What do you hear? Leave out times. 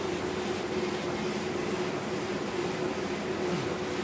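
Offset printing press running steadily: a continuous mechanical rumble with a constant hum.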